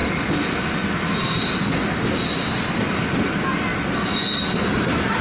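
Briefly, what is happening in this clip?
Ichibata Electric Railway 3000 series electric train rolling slowly over points and rail joints, its wheels clattering, with short high-pitched flange squeals several times.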